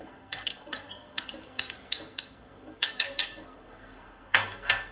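A small glass bowl clinking against a steel mixing bowl as green chilli paste is tapped and scraped out: a quick run of sharp clinks, then two louder knocks near the end.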